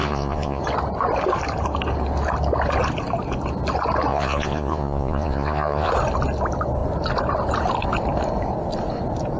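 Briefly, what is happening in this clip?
Water sloshing and splashing against the side of a small skiff.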